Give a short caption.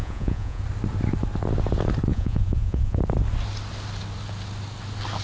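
Rustling and crackling of long plant leaves pushed about close to the microphone, over a heavy low wind-and-handling rumble.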